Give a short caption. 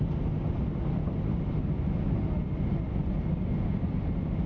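Inside a JR East E4 series 'Max' double-decker Shinkansen running at speed: a steady low rumble.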